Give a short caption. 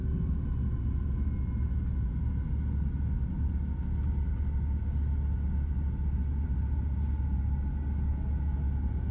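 Jet airliner cabin noise during a Fokker 70's landing.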